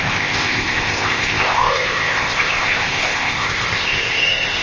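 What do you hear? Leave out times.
Beef kofta meatballs deep-frying in hot oil in a wok: a steady sizzling hiss with faint crackling.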